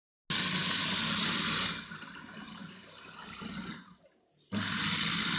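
Electric food processor's motor running, its blade grinding raw chicken mince with green chillies and coriander to a fine paste. It runs in two spells: it cuts in loud, dies away over a couple of seconds, then runs loud again for the last second and a half.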